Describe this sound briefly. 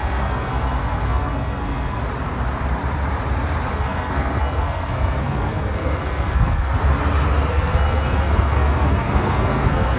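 Steady road traffic from cars on a multi-lane road below, mixed with sandstorm wind buffeting the microphone in a heavy low rumble.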